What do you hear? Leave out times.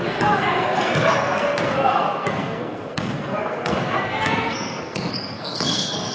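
Basketball game sounds in a large gym: the ball bouncing on the hardwood floor, shoes squeaking, and spectators' voices calling out throughout.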